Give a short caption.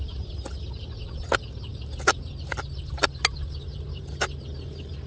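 Kitchen knife slicing vegetables and chopping herbs on a thick wooden chopping block.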